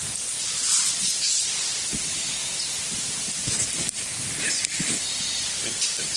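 A steady high hiss of background noise, with faint voices murmuring under it.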